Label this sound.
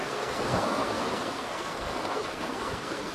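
wind and waves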